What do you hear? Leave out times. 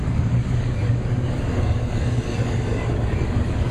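Long double-stack intermodal freight train passing.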